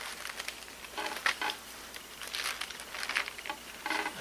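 Stiff stamp album pages and thin translucent interleaving sheets rustling and crinkling as they are turned by hand, in scattered soft crackles. A short murmur of a man's voice comes near the end.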